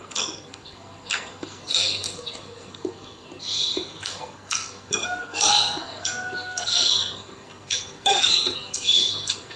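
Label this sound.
spoon on plate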